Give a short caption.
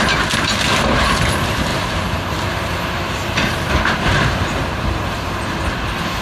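Kobelco excavator demolishing a wood-framed building.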